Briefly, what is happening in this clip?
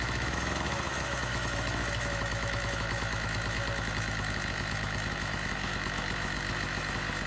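Chicago Electric 800/900-watt two-stroke portable generator engine running steadily.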